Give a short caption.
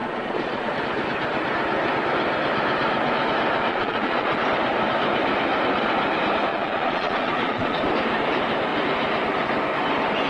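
A freight train rolling past, railcar wheels rumbling with some clickety-clack over rail joints.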